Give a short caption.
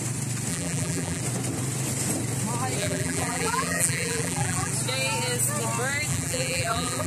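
Motorcycle engine of a sidecar tricycle running at a steady pace under way, a low, even hum heard from inside the sidecar.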